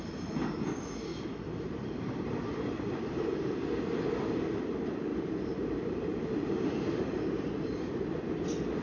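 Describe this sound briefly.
R160A subway train arriving and braking into a station: a heavy wheel-and-motor rumble swells as the cars come in.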